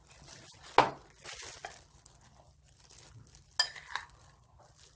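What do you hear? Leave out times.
A metal spoon stirring and scraping seasoning sauce in a glass bowl.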